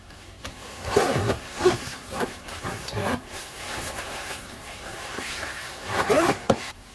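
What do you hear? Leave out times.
Rustling of a puffer jacket's quilted fabric as it is put on and adjusted.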